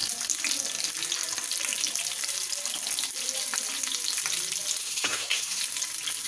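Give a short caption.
Stuffed green capsicums frying in hot oil in an aluminium kadhai: a steady sizzling hiss dotted with small crackles.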